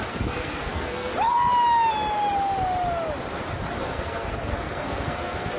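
Fast mountain river rushing over rocks, with wind on the microphone. About one and a half seconds in, a loud, long, high tone jumps up and then slides slowly down in pitch for nearly two seconds.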